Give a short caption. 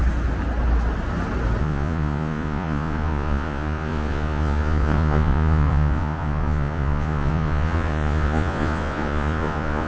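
Downtown road traffic: cars passing along the avenue, a steady hum of engines and tyres that swells and eases.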